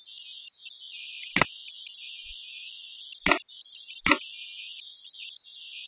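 Three sharp computer mouse clicks, about two seconds apart and then one close after another, each a press followed by a quieter release, over a faint steady hiss.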